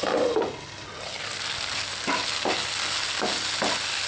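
Oil sizzling in a nonstick frying pan of shallots, tomato and chillies. A glass lid clatters onto the pan near the start, then the sizzle carries on with four sharp knocks of a spatula against the pan as the mixture is stirred.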